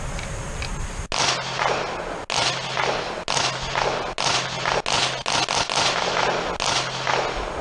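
A handgun fired nine times. Single shots come about a second apart, then a quicker string of four just before five and a half seconds in. Each is a sharp crack with a brief echo tail.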